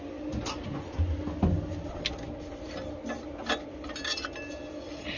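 A combine's engine-oil dipstick being handled and drawn out of its tube: scattered clicks and metal knocks, with a short scraping rasp about five seconds in, over a steady low hum.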